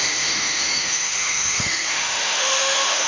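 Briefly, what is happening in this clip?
Handheld angle grinder cutting into a metal table frame with a harsh grinding over a steady high whine.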